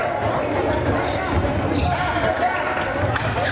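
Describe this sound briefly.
Live basketball game in a gym: a basketball dribbled on the hardwood court, with voices from players and the crowd echoing through the hall.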